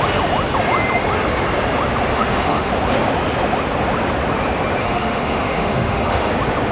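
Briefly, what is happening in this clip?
Freight train running across a steel truss bridge: a steady rumble with a high whine and rapid, repeated squeaks.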